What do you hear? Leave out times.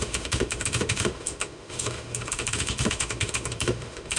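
Typing on a computer keyboard: a fast, irregular run of key clicks with a few short pauses.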